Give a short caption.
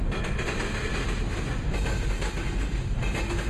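Loaded double-stack intermodal well cars of a freight train rolling past, steel wheels running on the rails with a clickety-clack.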